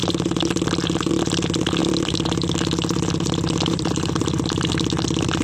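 Small electric water-pump motor running with a steady, fast-pulsing buzz, while a thin stream of water pours and splashes into a shallow trough.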